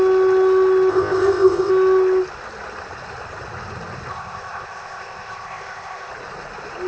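Wooden Native American-style flute holding one long low note that stops about two and a half seconds in. A steady background hiss fills the pause, and a new note at the same pitch begins near the end.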